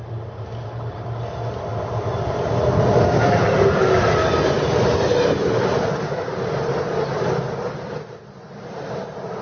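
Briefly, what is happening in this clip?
Electric rolling-highway freight train, lorries carried on low-floor wagons, passing close by.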